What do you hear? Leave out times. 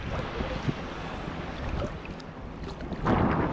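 Sea water sloshing and lapping around a camera held at the surface among small waves, with wind buffeting the microphone.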